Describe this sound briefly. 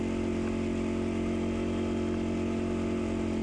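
Dirt bike engine running at a steady, moderate speed while riding.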